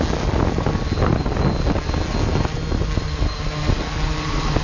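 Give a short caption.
Quadcopter drone motors and propellers whining loudly close to the microphone, their pitches sliding down as it settles.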